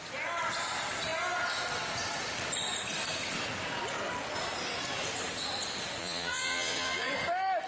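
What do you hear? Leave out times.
Basketball game in a gymnasium: a basketball bouncing on the hardwood floor, short squeaks from sneakers, and players and spectators calling out, all echoing in the large hall.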